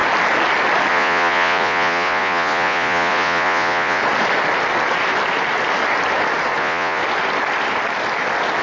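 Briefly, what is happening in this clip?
Audience applauding steadily.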